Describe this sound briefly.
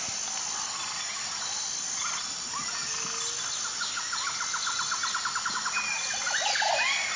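Outdoor birdsong: assorted short bird calls and downward-sweeping cries.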